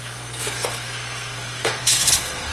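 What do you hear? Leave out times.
A metal spoon scooping ground coffee in a plastic tub, clicking and scraping against its sides at irregular moments, over a steady low hum.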